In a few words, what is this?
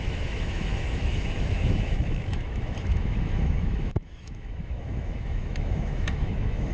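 wind noise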